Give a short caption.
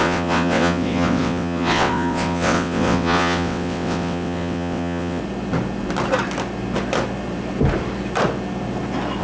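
Long inflated latex balloon squeaking and rubbing against hands as it is gripped and twisted: a series of short, irregular squeaks and rubs.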